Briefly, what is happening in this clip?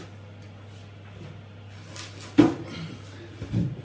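White kitchen wall cabinet knocking and bumping against the wall as it is lifted and worked onto its hanging brackets: a long run of irregular knocks and thumps.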